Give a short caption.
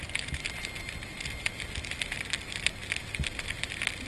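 Underwater ambience: a continuous crackle of scattered sharp clicks, typical of snapping shrimp on a rocky reef, with a few louder clicks standing out and a faint steady high whine underneath.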